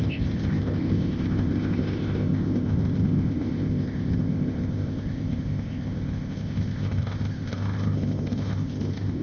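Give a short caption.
A column of motorcycles riding past in a steady stream, their engines a continuous loud rumble.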